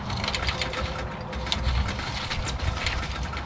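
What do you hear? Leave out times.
Old rope rigging lines being handled and pulled off a metal sailboat mast by gloved hands: rustling with many small clicks and ticks, over a low steady rumble.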